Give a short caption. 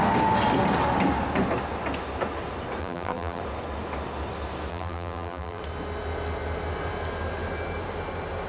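Pair of Reading and Northern diesel locomotives passing close by, engines running.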